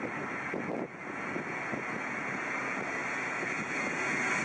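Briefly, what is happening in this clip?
Boeing 707-138B's four Pratt & Whitney JT3D turbofans at takeoff power during the takeoff roll. The jet noise grows louder as the airliner approaches.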